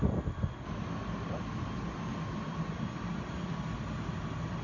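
A fire engine's engine running steadily, a low drone with a faint steady whine above it.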